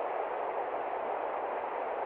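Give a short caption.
Shallow mountain river rushing over rocks and rapids, a steady, unbroken rush of water.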